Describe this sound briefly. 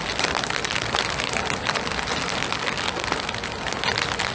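Spring rain falling in a forest, an even hiss dotted with the ticks of drops.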